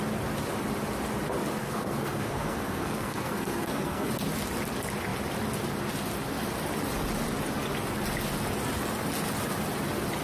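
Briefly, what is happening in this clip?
Chicken and vegetables sizzling in hot oil in a wok during stir-frying: a steady crackling hiss with scattered louder crackles.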